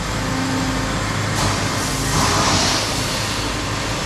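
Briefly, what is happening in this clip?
Cat 335 Next Gen excavator's diesel engine running under load while its hydraulics work.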